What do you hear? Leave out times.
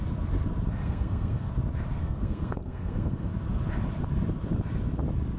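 Strong wind buffeting the microphone during a fast downhill bicycle ride, a dense steady rumble.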